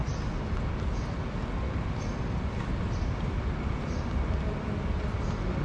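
Steady city street ambience with a low traffic rumble, with faint regular ticks about once a second.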